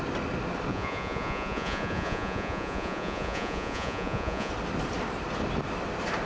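CrossCountry High Speed Train passing slowly, its Class 43 power car's MTU diesel engine running steadily under the rumble and clatter of the wheels over pointwork, with a few faint high squeals.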